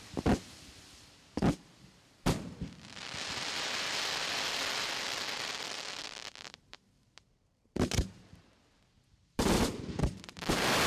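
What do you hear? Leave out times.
Professional fireworks display: a rapid, irregular run of sharp bangs from shells and cakes launching and bursting, broken by longer rushing washes of noise from effects breaking in the sky.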